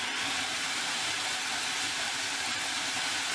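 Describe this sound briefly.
Electric food processor running at full speed, its blades chopping diced serrano ham more finely.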